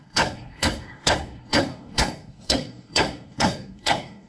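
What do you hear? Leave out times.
Hammer blows on steel parts inside a Massey Ferguson DI 5245 tractor's differential housing during crown wheel and pinion work, each strike ringing.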